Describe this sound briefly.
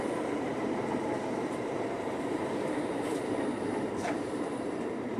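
Tyne and Wear Metrocar (BR Class 994) running in along the platform: wheels on rail and motors growing steadily louder as it approaches and passes.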